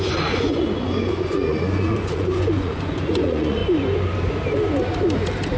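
Domestic pigeons cooing: many short, low, throaty coos that overlap one after another throughout. A brief rush of noise comes near the start.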